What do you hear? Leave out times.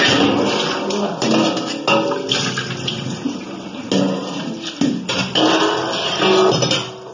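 Water running and splashing at a kitchen sink.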